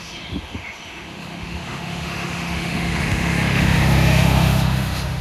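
A motor vehicle passing on the road. Its engine hum and tyre noise swell to a peak about three and a half to four and a half seconds in, then drop slightly in pitch and fade.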